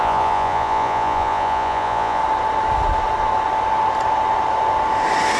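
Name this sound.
cooling fan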